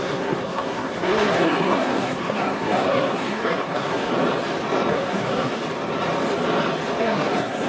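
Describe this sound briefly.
Oxyacetylene torch flame running with a steady hiss, with irregular sharp crackles and pops as it burns the bonded rubber out of a control arm bushing.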